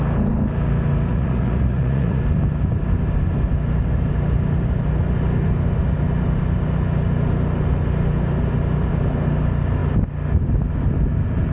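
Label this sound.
motorcycle engine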